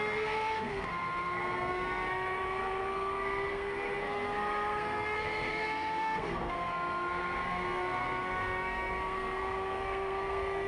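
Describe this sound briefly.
A race car's engine heard from inside the cockpit, accelerating hard and climbing in pitch.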